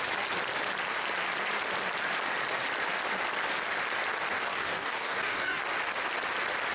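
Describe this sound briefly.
Audience applauding.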